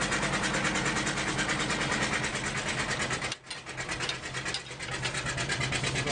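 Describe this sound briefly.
1916 Waterloo steam traction engine running, its steam engine chugging in a steady, even rhythm with mechanical clatter.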